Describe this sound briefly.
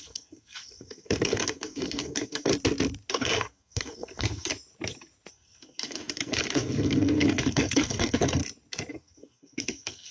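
Clicking and rattling from the parts and box of a new pole cutter being handled. A few sharp clicks come first.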